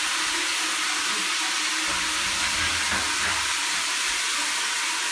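Shower running, a steady hiss of falling water, with a bucket on the shower floor catching the cold water while it warms up. A low rumble sounds briefly in the middle.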